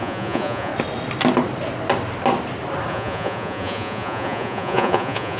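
Screwdriver clicking and knocking on the fuel pump mounting screws of a motorbike's fuel tank as the pump is unscrewed. Three sharp clicks come between about one and two and a half seconds in, the last the loudest, and a few lighter ones near the end.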